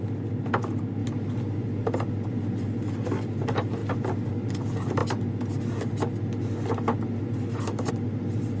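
Books being handled and set onto a bookshelf: irregular light knocks and scuffs, about a dozen, as hardbacks are pulled out, slid and stood back in place, over a steady low hum.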